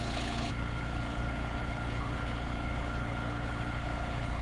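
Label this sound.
wood splitter engine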